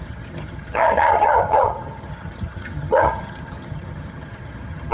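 An animal calling: a quick run of four short calls about a second in, then single calls about two seconds later and again near the end.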